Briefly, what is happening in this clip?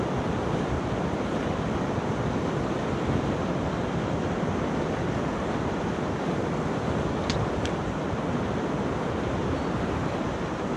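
Steady rush of a fast, clear mountain river flowing over stones and pebbles.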